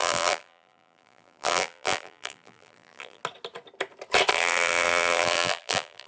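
Makita cordless impact driver driving wood screws through a plywood bracket into a wooden desk, in two runs of just over a second each, with a few light clicks between them.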